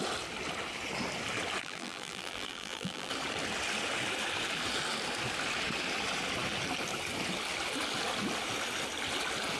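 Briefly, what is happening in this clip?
Small waves on Lake Superior lapping against sandstone shore ledges: a steady wash of water.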